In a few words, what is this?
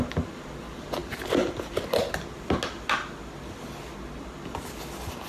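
eating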